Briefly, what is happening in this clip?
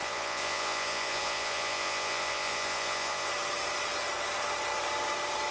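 Belt grinder switched on.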